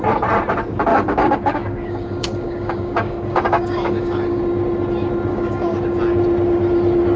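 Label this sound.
diesel locomotive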